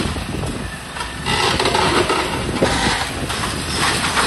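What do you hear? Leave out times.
Demolition excavator with a hydraulic crusher jaw breaking up a concrete floor slab: the diesel engine and hydraulics run under load, with irregular crunching and clattering of concrete and rubble falling.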